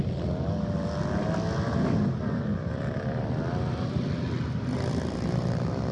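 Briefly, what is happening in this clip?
Several small racing engines running at once, their pitch rising and falling over and over as they accelerate and back off.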